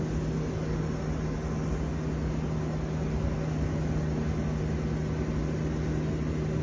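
Manitou telehandler's engine running at a steady speed with a constant low hum while the hydraulic boom lowers its work platform.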